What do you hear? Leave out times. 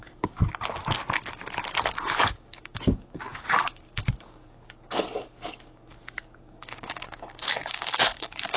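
Packaging of a box of trading cards being torn and crinkled by hand in bursts.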